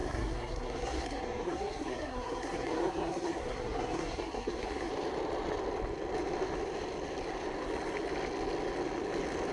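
Waveboard wheels rolling over asphalt, a steady rolling noise with low wind rumble on the microphone.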